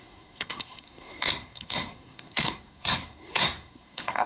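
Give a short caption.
Hand hammer striking a hot steel bar on an anvil saddle.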